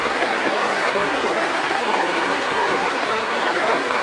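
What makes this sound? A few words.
stream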